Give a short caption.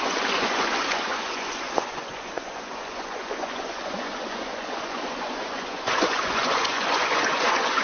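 Small, fast-moving creek.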